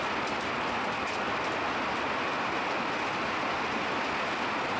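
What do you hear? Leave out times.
Hail and heavy rain pelting down: a dense, steady hiss with faint scattered ticks of hailstones striking.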